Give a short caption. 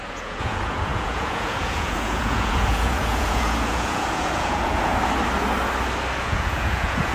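Road traffic noise.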